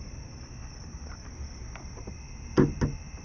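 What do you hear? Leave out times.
Scattered clicks and knocks of hands twisting a bulb socket into a 2002 Chevrolet Impala's license plate lamp housing.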